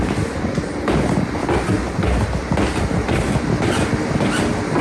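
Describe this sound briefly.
Footsteps going down wooden stairs.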